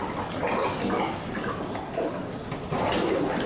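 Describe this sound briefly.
Water sloshing and splashing in a pedicure spa basin as a rubber plunger is pumped hard over its drain, with the tap left running. The uneven surges are the plunger forcing sand and sediment through the shared drain line.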